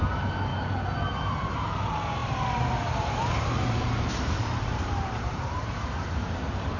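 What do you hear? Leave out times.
Several fire-apparatus and ambulance sirens wailing at once, their rising and falling tones overlapping over a steady low engine and traffic rumble.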